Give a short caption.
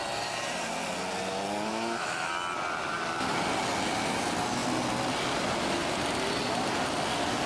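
Many small two-stroke moped engines running together, with pitches rising and falling as they are revved.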